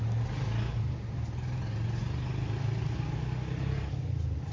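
A low, steady engine rumble, like a motor vehicle running close by, that eases off about four seconds in.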